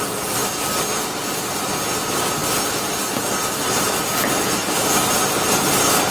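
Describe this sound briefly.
Chef's knife slicing through a raw potato and knocking on a plastic cutting board, with a few sharp taps as the blade reaches the board, over a steady background hiss.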